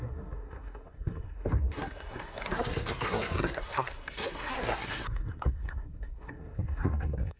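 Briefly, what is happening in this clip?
Water splashing and rushing against the bow of a moving kayak, with wind rumbling on the microphone.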